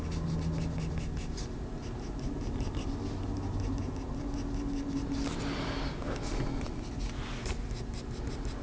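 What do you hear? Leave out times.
Coloured pencil scratching over toned gray drawing paper in many quick, short strokes, drawing in fur.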